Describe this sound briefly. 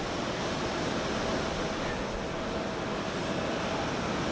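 Jet airliner engines running loud and steady as the aircraft taxi, from a Boeing 747-400 and a Boeing 777. The sound is a constant rush with faint steady whining tones through it.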